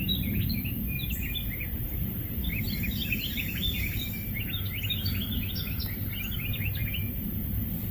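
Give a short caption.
Several songbirds singing, with many quick overlapping chirps and short trills throughout, over a steady low rumble.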